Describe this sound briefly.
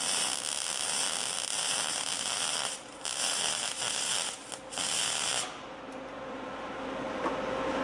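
Electric arc welding of the steel exhaust pipe joints at a replacement flex pipe.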